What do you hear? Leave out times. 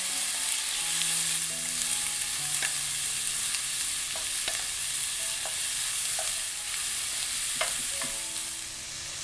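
Diced onion and carrot sizzling in hot oil in a stainless steel skillet, a steady frying hiss with a few light clicks.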